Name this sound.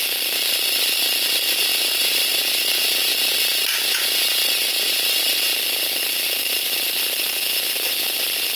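toy motor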